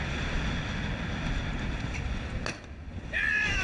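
Wind rushing over the microphone of a camera on a sailboat under way, a steady low rumble. About two and a half seconds in there is a single sharp click, followed by a brief quieter gap and then voices near the end.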